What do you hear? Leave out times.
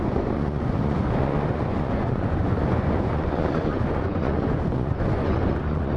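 Steady wind rushing over the camera's microphone, mixed with road and tyre noise from a vehicle driving at speed.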